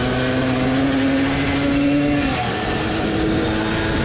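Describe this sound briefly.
Two-stroke 50cc moped engines running at road speed.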